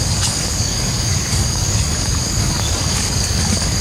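Insects buzzing in a steady high-pitched drone of two tones, over a low rumble, with a faint click about half a second in.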